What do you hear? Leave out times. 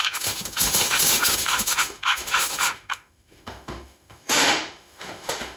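Handling noise from a Yamaha Tracer 9 GT motorcycle being rocked side to side on a garage floor to drain the last oil from its sump: a run of scuffs and creaks.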